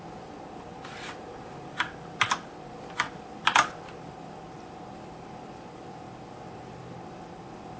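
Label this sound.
keyboard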